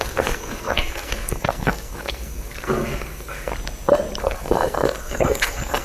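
Close-miked mouth sounds of chewing a soft meat-floss and seaweed bun, a stream of small wet clicks. About halfway through, a few swallowing gulps as a drink is taken from a bottle.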